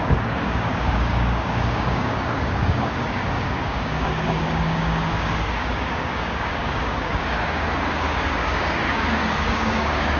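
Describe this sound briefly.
Steady road traffic on a busy multi-lane city street: cars passing, engines and tyres making a continuous rumble and hiss.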